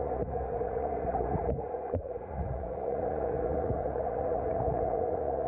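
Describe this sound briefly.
Steady underwater hum with several even, unchanging low tones, heard through a camera's waterproof housing, with scattered faint clicks.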